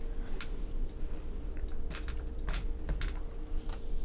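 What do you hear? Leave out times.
Irregular light clicks and taps of the camera being handled and repositioned, over a faint steady hum.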